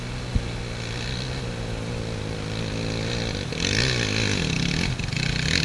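Off-road motorcycle engines: one idling steadily close by, and another climbing the dirt trail toward it that grows louder from about three and a half seconds in, its engine revving up and down. A single brief knock under half a second in.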